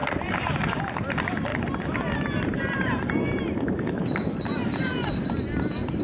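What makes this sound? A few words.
crowd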